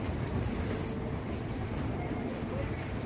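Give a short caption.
Whip ride running: its small wheeled cars roll around the platform, a steady rolling rumble with many small clicks and rattles that does not let up.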